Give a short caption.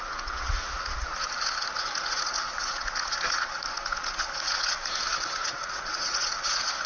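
Small metal hand tools being handled and pushed into the loops of a fabric tool roll: quiet scattered clicks, light rattles and rustling.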